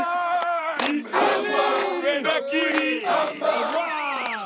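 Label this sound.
group singing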